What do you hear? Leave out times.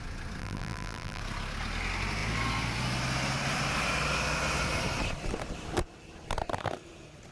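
Custom open-top off-road jeep driving past, its engine running with road and wind noise.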